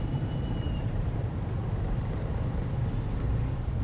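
A 149cc Kavan S scooter's engine runs as the scooter slows to a crawl between cars, over the steady noise of surrounding road traffic.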